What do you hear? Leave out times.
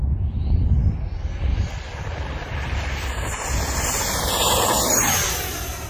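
The 64 mm electric ducted fan of a small RC jet, the E-flite F-15 Eagle, whining as it throttles up for takeoff and climbs away.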